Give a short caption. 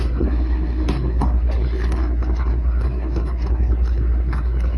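A dog chewing: faint, irregular wet clicks and crunches, over a steady low hum.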